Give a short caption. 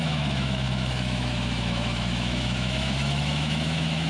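Kubota L4508 4x4 tractor's diesel engine running under load while it tills through deep paddy mud, its engine speed rising and falling several times as it labours.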